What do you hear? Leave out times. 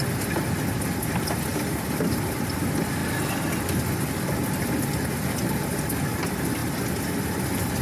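Steady rain falling during a thunderstorm, with scattered sharper taps of individual drops.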